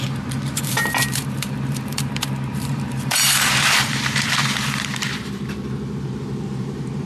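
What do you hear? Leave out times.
Scattered clinks and knocks of tableware and cooking utensils being handled, about ten sharp strikes, over a steady low hum.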